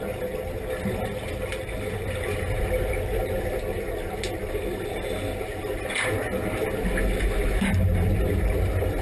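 Underwater sound in a diving tank: a steady low rumble with the bubbling of divers' exhaust air. A sharp click comes about six seconds in and a louder low thump near the end.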